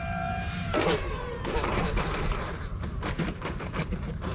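Electric motor and propeller of an E-flite Air Tractor RC plane whining steadily. About a second in there is a sharp click, and the whine drops in pitch and fades. Irregular crackling taps follow.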